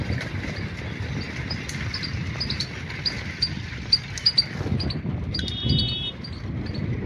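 Steady low rumble of wind and movement on the microphone while riding along a road. Over it come short high chirps, several a second, from about two seconds in, and a brief buzzy tone about six seconds in.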